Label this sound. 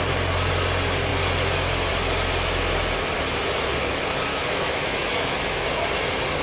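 steam locomotive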